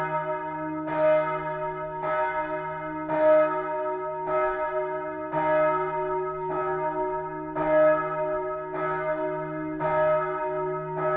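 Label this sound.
church bell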